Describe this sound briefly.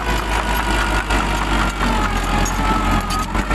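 Mini crawler bulldozer's diesel engine running under load as it pushes soil. The sound is steady.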